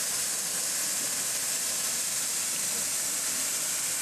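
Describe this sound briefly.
Steady rushing hiss of a waterfall and the flowing water of its pool.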